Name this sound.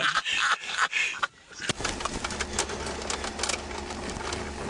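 laughter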